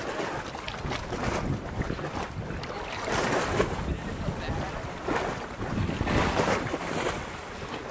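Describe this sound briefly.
Wind buffeting the camcorder's microphone in irregular gusts, over small waves lapping in shallow sea water.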